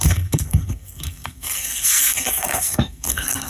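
Paper planner inserts being slid onto the metal rings of a ring-bound planner and pressed flat by hand: a run of light clicks and taps, with a short swish of sliding paper about one and a half seconds in.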